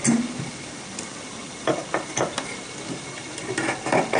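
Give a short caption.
Small screwdriver taking the screws out of the Addometer adding machine's metal top plate: faint, irregular clicks and scrapes of metal on metal.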